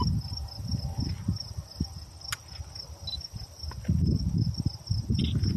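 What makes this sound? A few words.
wind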